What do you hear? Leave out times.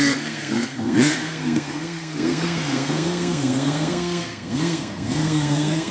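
Enduro dirt bike engine revving up and down again and again as the rider works the throttle under load on a steep muddy climb.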